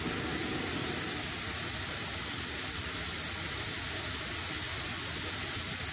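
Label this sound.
frying pan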